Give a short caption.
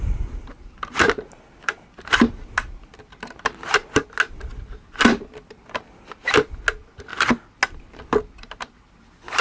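Hard plastic clicks and knocks of a Dyson V10 Animal cordless vacuum being handled with the motor off, its parts worked and clicked together while a part that has been sticking is checked. Scattered clicks and soft knocks come first.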